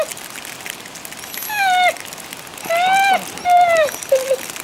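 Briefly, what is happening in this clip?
Hunting dog barking: about five short yelps, each falling in pitch, spaced unevenly.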